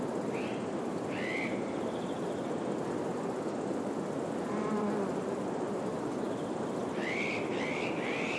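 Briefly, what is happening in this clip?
Wind moving through pine trees as a steady hiss.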